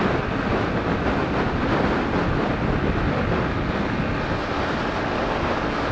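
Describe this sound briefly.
Steady rush of strong crosswind buffeting the microphone of a Yamaha Crosser 150 motorcycle cruising at about 100 km/h, with road noise underneath.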